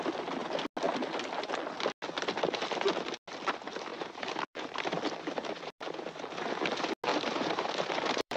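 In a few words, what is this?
hooves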